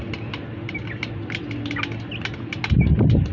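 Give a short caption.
Young chickens pecking grain from a steel bowl: rapid sharp clicks of beaks striking the metal, with a few high chirps early on and a short burst of bird sound.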